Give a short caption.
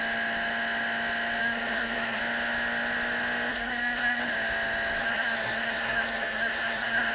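Formula Renault 2.0 single-seater's four-cylinder engine running hard at high, nearly constant revs on full throttle, heard loud from the onboard camera.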